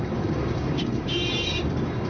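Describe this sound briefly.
Heritage passenger train running along the track, a steady rumble of wheels on rail heard from the open rear balcony of the last carriage.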